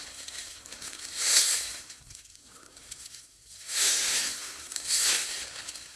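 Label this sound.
footsteps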